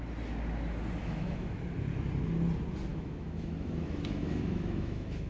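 A motor vehicle engine running, a low rumble that swells about two to three seconds in, with a couple of light clicks near the middle.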